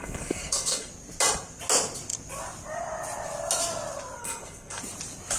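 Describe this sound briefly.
A metal spatula clanks and scrapes against a steel wok as fried rice is stirred.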